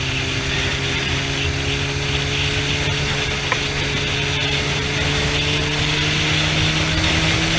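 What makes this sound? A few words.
motorcycle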